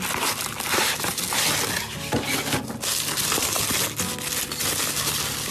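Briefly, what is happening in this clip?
Plastic bubble wrap crinkling and a cardboard sleeve rustling and scraping as a small saucer is unwrapped by hand, a continuous crackle with many small sharp clicks.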